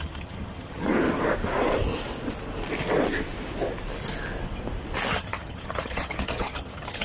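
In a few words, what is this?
play tunnel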